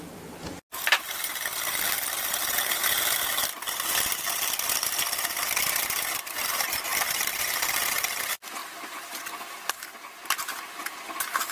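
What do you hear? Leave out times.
Wire whisk beating egg and milk in a glass bowl.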